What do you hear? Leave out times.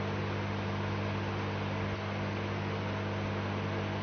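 Aquarium equipment running with a steady hum and an even hiss underneath.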